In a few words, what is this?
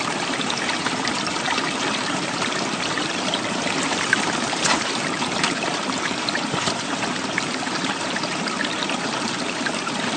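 stream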